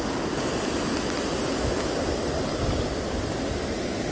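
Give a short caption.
Steady rushing of a rocky mountain stream and a small waterfall cascading over stones.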